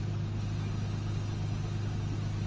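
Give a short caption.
Steady low hum of an engine running at a constant speed, the mobile crane's engine holding its pace while the statue is lowered; it does not rise or fall.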